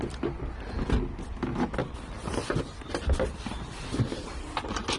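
Irregular knocks, clicks and rubbing as a car seat is carried to the car and pushed into place by hand. The loudest knocks come about two and three seconds in, with a quick cluster near the end.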